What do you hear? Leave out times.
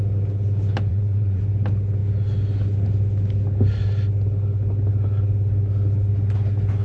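A steady low machine hum, with faint rustling and a few light ticks over it.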